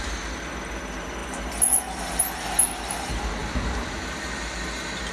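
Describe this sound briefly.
CNC machining centre drilling metal with flood coolant in a G73 chip-breaking peck cycle: steady spindle and coolant noise.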